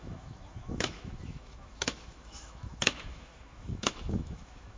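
Boots of honour guards stamping on a stone floor in slow ceremonial march: five sharp strikes about one second apart, in step.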